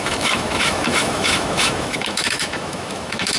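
Metal clicks and rattles of a Loctited bolt and its washer being fitted by hand into the swingarm pivot of a Yamaha XT660R frame, with two quick bursts of rapid ticking, one near the middle and one near the end.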